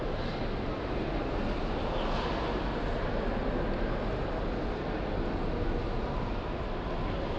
Garer Quartier, Lëtzebuerg, Luxemburg - Luxemburg, main station, hall
Inside the hall of the main station of Luxemburg. The sound of voices, rolling suitcases and the deep sound waves of trains arriving at the nearby platforms resonating in the high ceiling space.
international city soundmap - topographic field recordings and social ambiences